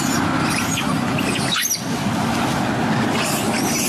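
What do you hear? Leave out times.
Young long-tailed macaques squeaking and squealing in many short, high-pitched calls.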